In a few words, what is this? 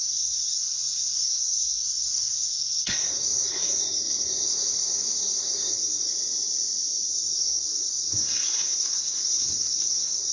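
insects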